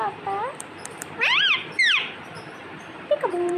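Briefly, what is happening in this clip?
Pet green parakeet calling in about five short bursts of sweeping, rising and falling, speech-like notes.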